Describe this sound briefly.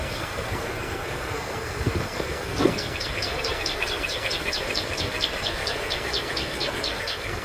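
Small shallow waves washing over a flat beach, water lapping and sloshing steadily.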